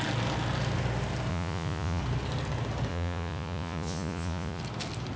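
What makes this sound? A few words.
vehicle engine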